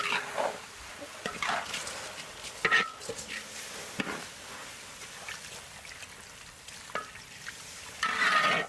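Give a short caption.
A metal spatula scraping and scooping around a large wok as rice and carrot strips are stirred and turned, over a steady frying sizzle.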